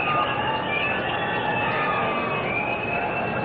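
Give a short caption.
A crowd cheering and calling out, with many overlapping long, wavering high tones, slowly dying down.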